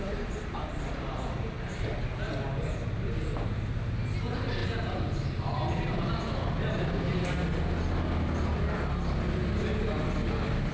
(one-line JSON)
{"title": "Zhiben Station, Taitung City - Outside the station hall", "date": "2014-09-04 17:01:00", "description": "Outside the station hall", "latitude": "22.71", "longitude": "121.06", "altitude": "27", "timezone": "Asia/Taipei"}